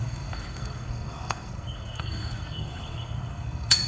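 A spoon clinks sharply once against a glass serving bowl near the end, with a smaller tap about halfway through, as milk-soaked puris are lifted over; milk drips lightly over a steady low hum.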